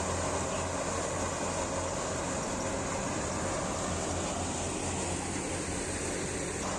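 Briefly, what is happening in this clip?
Wheat thresher running at working speed, driven off the PTO of a Massey Ferguson 240 tractor whose diesel engine runs steadily. Wheat sheaves are being fed through the drum. The result is a loud, continuous mechanical drone with a low hum under it.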